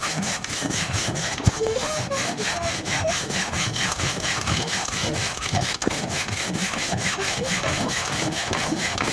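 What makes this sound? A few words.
hand saw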